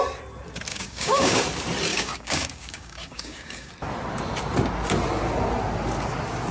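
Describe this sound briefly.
Handling a Toyota SUV at the pump: fuel cap and fuel door being closed with small clicks, the door handle clicking open.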